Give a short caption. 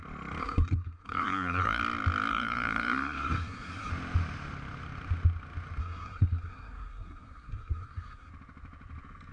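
Dirt bike engine running on a motocross track, heard from an onboard camera, its pitch rising and falling with the throttle. Frequent low thumps from wind and bumps hitting the microphone.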